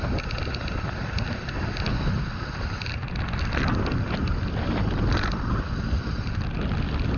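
Mountain bike descending a rough dirt and gravel trail: tyres rolling over the ground with frequent small clicks and rattles from the bike, and wind buffeting the handlebar-mounted camera microphone.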